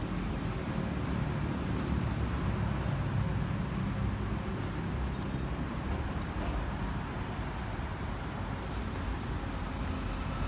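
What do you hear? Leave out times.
Scania K-310 city bus with its diesel engine running, mixed with roadside traffic noise.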